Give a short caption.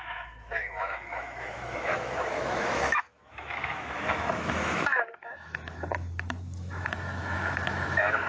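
Roadside traffic heard through a police body camera: a steady engine hum.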